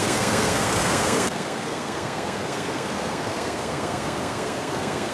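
Steady rushing of a creek's flowing water. It drops to a quieter, duller rush about one and a half seconds in.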